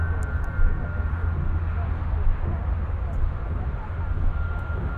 an improvised sound installation, Toulouse, France - An improvised sound installation of an artist in this wasteland
I was walking in this waste ground, and I met a sound installation with people talking and sharing this beautiful listening experience. During an exhibition outdoor #Creve Hivernale#
21 December 2017, 21:19